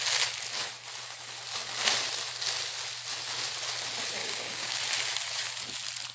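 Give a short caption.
A clear plastic packaging bag being handled and opened by hand: steady crinkling with many sharp crackles.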